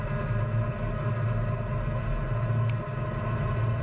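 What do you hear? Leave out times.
Honda Pioneer 700-4 side-by-side's 675 cc single-cylinder engine running steadily at cruising speed, with tyres rolling on a gravel trail.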